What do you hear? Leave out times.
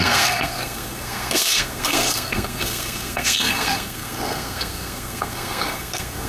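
Metal fork clinking and scraping against a tray while scooping meat into a flour tortilla, in irregular short clicks and scrapes.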